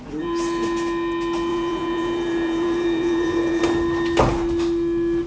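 Metro train's door-closing warning: a steady single-pitched tone sounds for about five seconds while the sliding doors close, with a thud as the doors shut about four seconds in.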